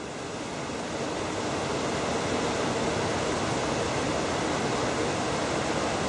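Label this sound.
ambient noise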